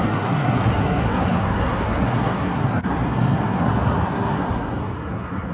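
Street traffic noise: a steady wash of a passing vehicle's tyres and engine, fading off near the end.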